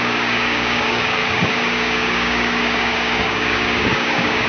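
Steady electrical machine hum with a fan-like whir throughout, and a few light knocks in the last second as the steel mill stand and its rubber gasket are handled.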